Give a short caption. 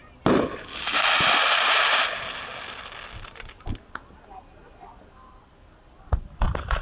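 Aerial fireworks going off: sharp bangs and rapid pops in irregular clusters.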